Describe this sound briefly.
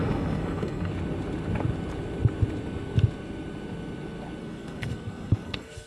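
Car engine running with tyres crunching and crackling over a gravel road, heard from inside the cabin.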